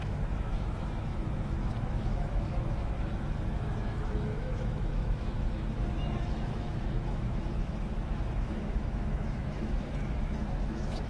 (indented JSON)
{
  "title": "Schiffbauerdam, Berlin, Deutschland - Government quarter, Sunday evening ambience",
  "date": "2021-05-23 21:05:00",
  "description": "Berlin, Schiffbauerdamm, Government quarter, between buildings, river Spree, Sunday evening after the relaxation of Corona lockdown rules\n(SD702, DPA4060)",
  "latitude": "52.52",
  "longitude": "13.38",
  "altitude": "33",
  "timezone": "Europe/Berlin"
}